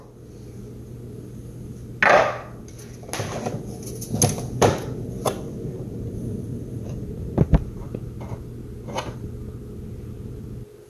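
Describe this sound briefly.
Plastic external hard-drive enclosure being handled and turned over: scattered clicks, taps and knocks of the plastic case against the table and under the hand.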